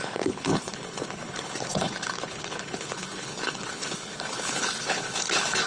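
Handling noise inside a fishing bivvy: a few scattered knocks, clicks and rustles over a faint steady hiss, the loudest just after the start and a cluster near the end.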